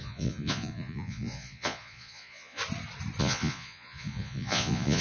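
Wind buffeting the microphone as a low, uneven rumble, with a few sharp cracks and snaps from around the palmyra palm's crown.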